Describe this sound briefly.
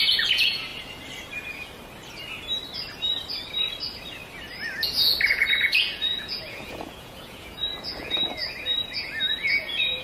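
Woodland songbirds chirping over and over.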